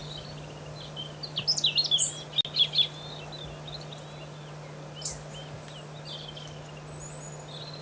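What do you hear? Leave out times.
Small songbirds calling and singing: many short chirps, quick trills and thin whistles come and go, with a steady low hum underneath.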